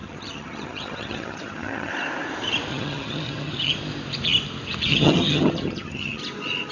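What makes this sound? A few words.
traffic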